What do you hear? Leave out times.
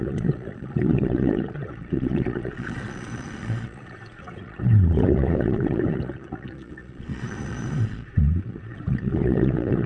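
Scuba diver breathing through a regulator underwater: a short hiss on each inhale.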